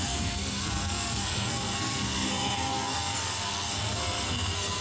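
Steady buzzing hum of a running electric motor, with a thin steady whine over it.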